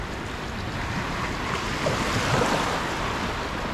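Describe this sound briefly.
Steady wash of water and small waves close around a wading angler, with breaking surf and some wind on the microphone.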